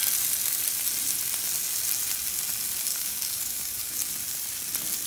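Beef and vegetables sizzling steadily in a steel frying pan on a butane camp stove, a continuous crackling hiss. A short ringing tone falls away right at the start.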